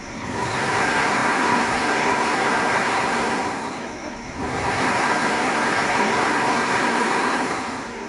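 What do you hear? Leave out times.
Samsung Clean Station auto-empty dock running its suction motor to empty the BESPOKE Jet stick vacuum's dust bin.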